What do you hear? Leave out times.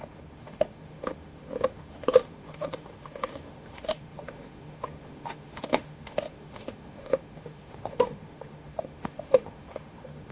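A Malaklı shepherd dog chewing and crunching on something hard.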